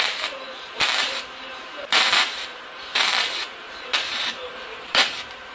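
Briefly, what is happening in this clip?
Gasless MIG welder burning 0.8 mm flux-cored wire on 0.4 mm steel plate, stitch welding.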